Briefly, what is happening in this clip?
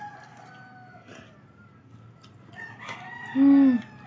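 Roosters crowing faintly, a few long, held crows one after another.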